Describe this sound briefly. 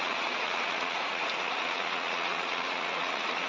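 Heavy rain falling on flooded ground, together with muddy runoff water rushing past: a loud, steady wash of water noise.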